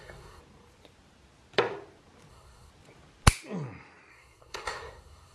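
Sharp clicks from hand tools and cable being handled, the loudest a crisp snip about three seconds in as the excess plastic zip-tie tail is cut off, followed by a short scraping sound.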